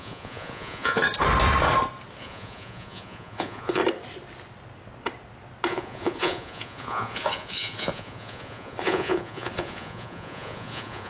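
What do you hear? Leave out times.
Handheld blowtorch burning with a loud, steady hiss as it heats a seized chain adjuster bolt.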